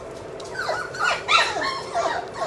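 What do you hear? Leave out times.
Three-week-old Labrador puppies whining and squeaking.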